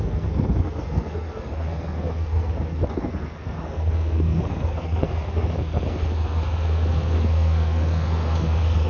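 Small open tour boat under way: its engine runs with a steady low hum that eases briefly about three seconds in, mixed with wind buffeting the microphone and water rushing past the hull.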